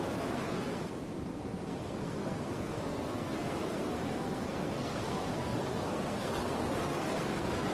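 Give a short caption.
Storm surf.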